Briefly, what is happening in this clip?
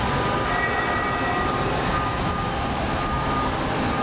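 Steady, loud running noise of industrial machinery on a metal-working shop floor, with faint high whines mixed in.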